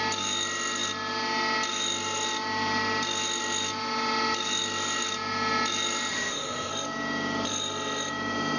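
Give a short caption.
Small tool grinder switched on.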